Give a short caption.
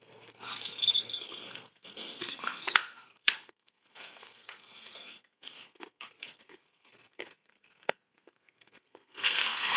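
Terracotta clay pots and broken clay shards clinking and scraping against each other as they are moved about in a pile by hand.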